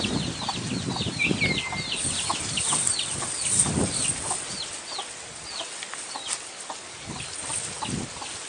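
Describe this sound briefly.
Chickens clucking, with many short, high, falling chirps throughout.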